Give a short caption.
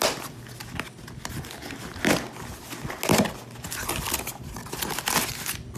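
A cardboard shipping box being opened: a knife slitting the packing tape and the flaps being torn and pulled apart.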